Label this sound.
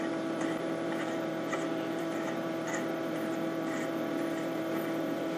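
television set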